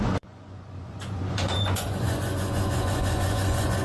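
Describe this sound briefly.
Commercial espresso machine running with a steady low hum, with scattered clicks and knocks from handling the portafilter and cups; it pulls a shot, espresso pouring into the cup. The sound breaks off abruptly several times.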